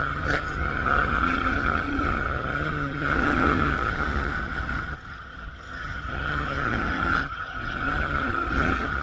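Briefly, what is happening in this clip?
Motocross motorcycle engine at race pace.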